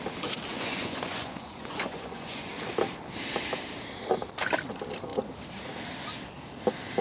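Pole-fishing tackle being handled: scattered clicks, knocks and scrapes over a steady rustle, several sharp knocks standing out.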